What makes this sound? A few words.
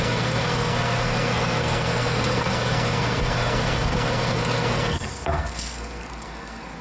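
oven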